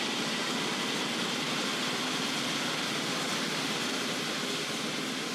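Steady outdoor background hiss with a faint high, even band in it and no distinct events, fading slightly near the end.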